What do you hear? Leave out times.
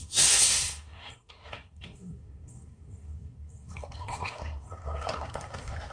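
Orange soda poured from a plastic bottle into a glass of ice cubes.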